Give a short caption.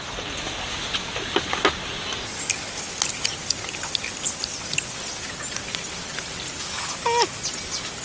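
Sharp clicks and crackles of rambutans being handled, peeled and eaten.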